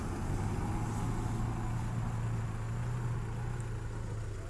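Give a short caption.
Off-road vehicle engine running steadily.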